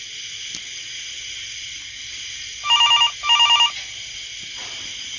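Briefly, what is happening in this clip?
A telephone ringing in the double-ring pattern.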